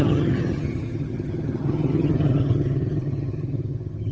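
A motorcycle engine going past, growing louder to a peak about halfway through and then fading away.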